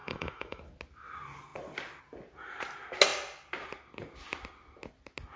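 Footsteps on a hard indoor floor mixed with scattered clicks and rustles of a handheld camera being carried; a sharp knock about two and a half seconds in is the loudest sound.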